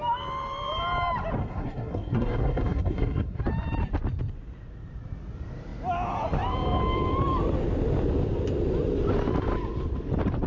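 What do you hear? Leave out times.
On-ride sound of a Premier Rides SkyRocket II roller coaster: wind rushing over the microphone and the train rumbling on the track.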